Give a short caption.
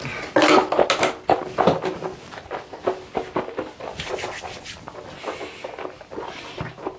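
Scattered knocks and clatter of things handled at a bathroom sink.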